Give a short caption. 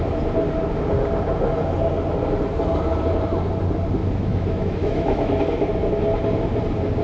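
A train running, heard as a steady rumble with a held humming tone.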